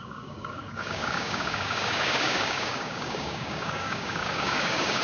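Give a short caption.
Waves breaking on a beach.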